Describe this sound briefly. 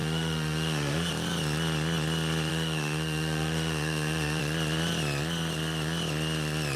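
5 HP engine of a CY80 mini rotary tiller running steadily under load as its six rotary blades till the soil. The engine note wavers slightly as the blades bite.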